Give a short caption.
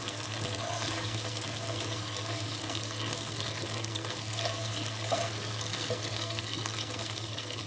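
Hot oil sizzling steadily in a wok as fried chicken strips are scooped out with a slotted spoon, with a few faint scrapes, over a steady low hum.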